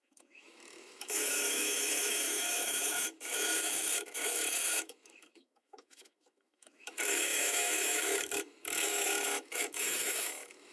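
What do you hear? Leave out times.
Turning tool cutting into a spinning eucalyptus burl bowl blank on a wood lathe.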